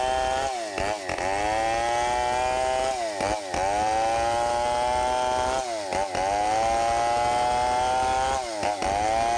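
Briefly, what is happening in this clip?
Stihl 070 chainsaw, a big two-stroke, ripping a log lengthwise at high revs.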